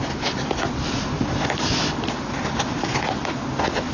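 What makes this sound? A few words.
braiding disc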